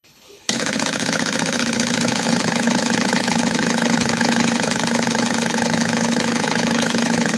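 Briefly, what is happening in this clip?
Small DC motor running steadily with a hum and rattle as it drives the homemade stove's air pump.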